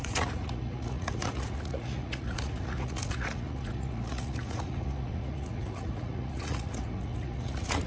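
Close-up eating sounds: salad being chewed with soft crunches and small mouth clicks, and a fork picking at lettuce in a bowl, with a sharper click about eight seconds in. A steady low hum runs underneath.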